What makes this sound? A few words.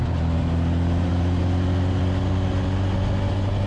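motorcycle engine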